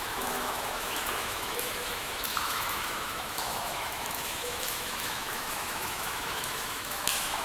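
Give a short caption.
Water dripping in a cave: a steady patter of many drops, with single louder drips plinking now and then.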